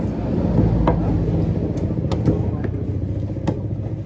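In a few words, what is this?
knife chopping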